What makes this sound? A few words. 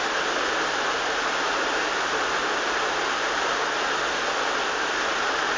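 water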